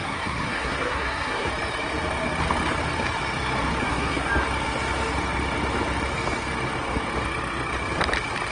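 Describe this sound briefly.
Small motorcycle's engine running steadily while riding along a rough road, with wind and road noise on the microphone.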